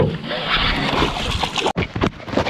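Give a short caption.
Water splashing and sloshing in several bursts, with a few knocks.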